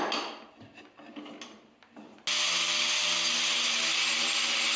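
A few knocks and rubs as a walnut blank is handled and set upright. About two seconds in, a corded angle grinder fitted with an abrasive disc cuts in suddenly and runs at a steady pitch against the edge of the walnut.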